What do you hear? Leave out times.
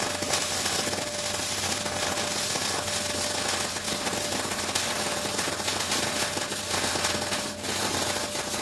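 Power tool running continuously with a rapid rattle and a steady whine, cutting in suddenly.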